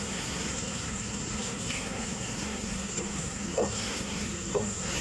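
A pot of thick vegetable sauce simmering on a gas stove, with faint bubbling over a steady low hum. Two short, light knocks sound past the middle, about a second apart.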